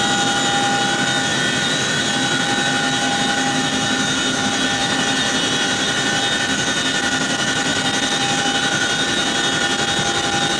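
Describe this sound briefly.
MH-47 Chinook tandem-rotor helicopter heard from inside its cabin with the rear ramp open: the twin turboshaft engines and rotors running in a steady, loud din, with several high steady whines over it.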